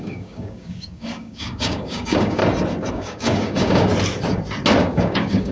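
Rusty steel-framed door with a sheet panel being worked open by hand, scraping and rattling in irregular strokes, with a sharp metal knock about five seconds in.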